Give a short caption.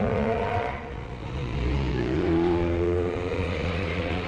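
A procession of Ferrari sports cars driving past one after another, engines repeatedly revving up in rising sweeps as each car pulls away, over a steady low rumble of idling engines.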